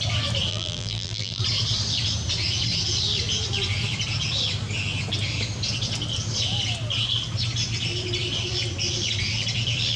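Many small birds chirping and twittering continuously, a dense high-pitched chorus.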